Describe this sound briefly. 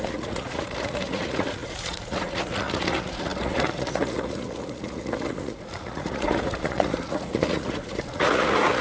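Longboard wheels rolling over a rough dirt-and-grit towpath.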